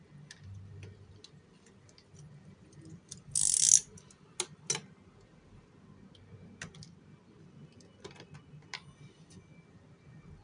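A bar of soap being cut and broken with a small craft blade: sparse crisp cracks and clicks as slivers come away, with one louder crunch lasting under half a second about three and a half seconds in.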